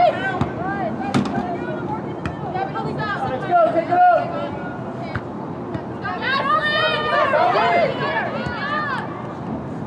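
Shouted calls from players and the sideline at a soccer match, loudest about four seconds in, with a sharp knock about one and a half seconds in.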